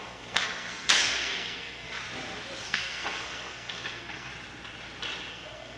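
A series of about seven sharp knocks and impacts, irregularly spaced, the loudest a little over half a second in, each trailing off with a reverberant ring as in a large hall.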